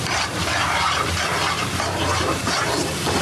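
Sliced onions in spice paste sizzling in a non-stick wok, stirred and scraped with a spatula in repeated strokes.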